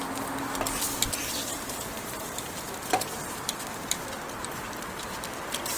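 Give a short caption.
Metal takoyaki picks clicking and scraping against a cast-iron takoyaki pan as the balls are turned, over a steady sizzle.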